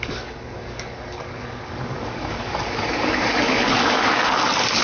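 Motorized LEGO train running along plastic LEGO track, its motor and wheels whirring and growing steadily louder as it approaches the crossing.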